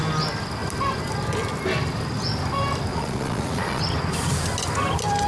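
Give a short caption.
Metal tongs clicking and tapping against a wire grill grate as pieces of beef kidney are placed on it.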